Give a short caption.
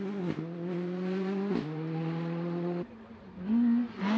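Rally cars passing one after another at full throttle on a loose gravel stage, engines revving hard and rising and falling through gear changes, with tyre and gravel noise underneath.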